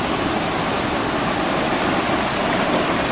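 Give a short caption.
Shallow rocky river rushing and splashing over stones in a steady wash.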